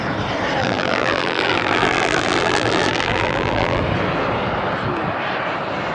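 Turbine engine of a radio-controlled Skymaster A-4 Skyhawk scale model jet flying past: a steady jet whoosh that swells to its loudest about one and a half seconds in, then eases off.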